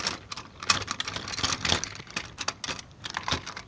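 Plastic Tomy toy train engines and track being handled by hand: a run of irregular clicks, taps and rattles of plastic.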